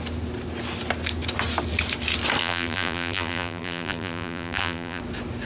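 Small plastic bags of diamond-painting drills and a paper chart crinkling and rustling as they are handled and sorted, in a quick run of crackles through the first half and one more sharp crinkle near the end.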